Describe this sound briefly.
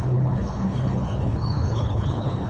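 Steady low rumble with several short, high chirps scattered through it.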